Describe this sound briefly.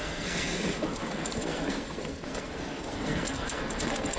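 Wind rushing over the microphone of a camera riding on a mountain bike, with a continuous low rumble and irregular knocks and rattles from the bike going over rough dirt trail.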